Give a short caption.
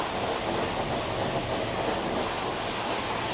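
High-pressure water jet from a car-wash pressure-washer wand blasting a degreased truck engine bay: a loud, steady rushing hiss of spray striking the engine and hood, with a low steady hum underneath.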